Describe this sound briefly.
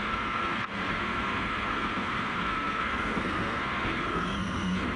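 Honda CRF250L's single-cylinder four-stroke engine running steadily at cruising speed on the road, mixed with wind and tyre noise, heard from the moving bike.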